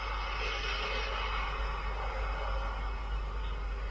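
Steady, muffled city background noise coming through a phone's speaker on a video call, with no distinct event standing out.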